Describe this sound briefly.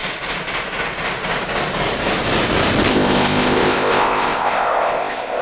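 A train passing close by.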